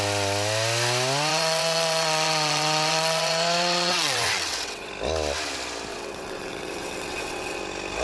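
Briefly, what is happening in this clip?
Husqvarna 353 two-stroke chainsaw cutting firewood logs at high revs in two long cuts, its engine speed sagging and climbing as the chain works through the wood.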